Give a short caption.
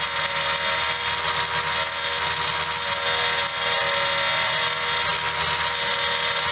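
Fleetwood heavy-duty drill press running with a sanding drum in its chuck, a steady whine, as a small wooden wing is sanded against the drum.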